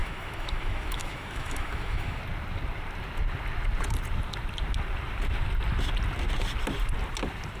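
Steady wind and water noise around a small boat, with scattered sharp clicks and ticks, more of them in the second half, as the fishing rod and line are handled to bring in a squid.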